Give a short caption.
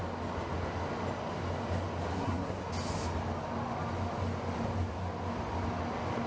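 700 Series Shinkansen bullet train moving slowly along the platform, giving a steady, loud low rumble and hum with a few faint clicks.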